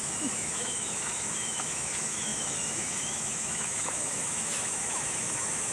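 Steady rain hiss with a high, even drone above it and a few faint short chirps.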